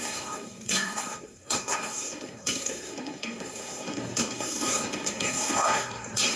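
Flat metal spatula stirring thick yogurt curry masala in a metal kadai. It scrapes steadily around the pan and strikes the metal sides with about six sharp clinks.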